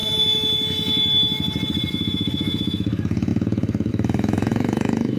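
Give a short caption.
Several motorcycle engines running as a group of motorcycles rides along together, heard from on board one of them.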